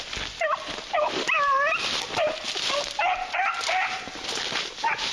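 Beagles baying while running a rabbit's trail, a string of short yelping bawls overlapping from more than one hound, with one longer drawn-out bawl about one and a half seconds in.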